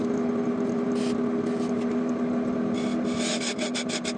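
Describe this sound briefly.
Wood lathe running with a steady motor hum. A hand-held turning chisel scrapes and cuts grooves into the spinning wooden cylinder, and the scraping comes and goes as the tool is pressed in and eased off.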